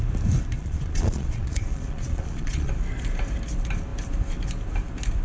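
Scattered metallic clinks and scrapes as a tailpipe expander is handled and fitted into the end of a steel exhaust pipe, over a steady low hum.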